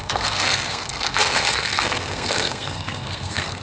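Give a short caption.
Cooked crawfish being stirred in a pot of seasoned boil water during the soak: a crackling, clattering rustle of shells with some sloshing and a few sharp knocks, as the floating crawfish are pushed down to the bottom.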